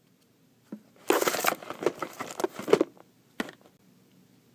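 Hands handling small items on a desk: a click, then about two seconds of rustling and crinkling, then another click.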